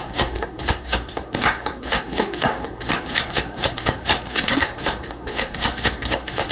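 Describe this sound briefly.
A deck of tarot cards being shuffled by hand.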